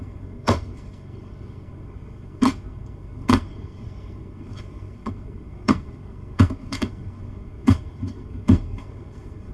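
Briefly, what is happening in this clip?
Hard plastic toploader card holders clacking against each other and being set down on a table.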